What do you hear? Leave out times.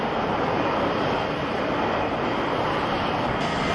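Jet airliners on final approach.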